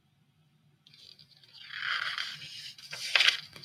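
Paper rustling as a picture book's page is handled and turned, swelling about halfway through, with a few sharper crinkles near the end.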